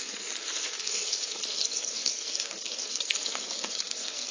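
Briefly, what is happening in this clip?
Sliced onions frying in hot oil in a large metal pot, a steady sizzle. A steel ladle stirs them.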